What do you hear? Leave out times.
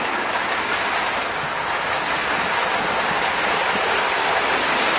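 Model trains running on a model railway layout: a steady rushing rumble of wheels on track and small motors.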